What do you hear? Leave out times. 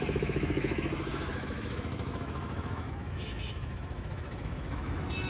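Road traffic passing, with the small engines of auto-rickshaws and other vehicles running steadily.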